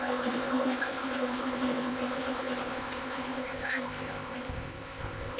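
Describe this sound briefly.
Many honeybees buzzing around an open hive, a steady, dense hum.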